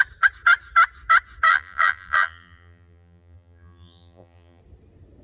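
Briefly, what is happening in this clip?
Wild turkey yelping.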